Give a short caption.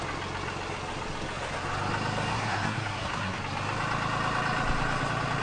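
Off-road vehicle engines running at low speed, with indistinct voices; the engine note changes in steps as throttle varies.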